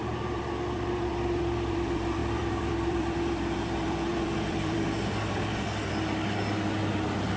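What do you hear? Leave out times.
Diesel engines of heavy Hino trucks running steadily.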